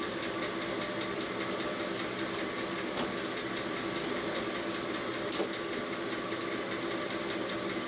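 Cylinder-honing machine running with a steady hum while the cylinder is checked, with two sharp metallic clinks, one about three seconds in and another over two seconds later.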